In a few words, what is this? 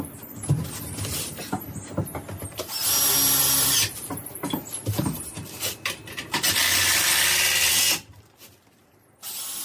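cordless drill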